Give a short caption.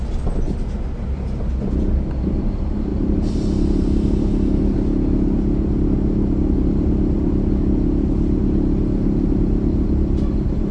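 Caterpillar C13 ACERT diesel engine of a 2009 NABI 40-SFW transit bus running, heard from the back seat inside the bus.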